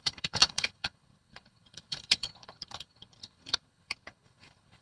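Pliers and small metal parts clinking at the exhaust mounting of a Vespa PX engine: irregular sharp metallic clicks and rattles, a cluster of louder ones in the first second.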